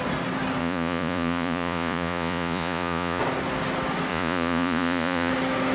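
Steady hum of a metro train standing at a busy underground platform, one constant low tone over the general noise of the station, growing a little louder near the end.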